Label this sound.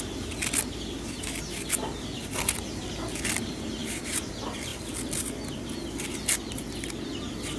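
onion cutting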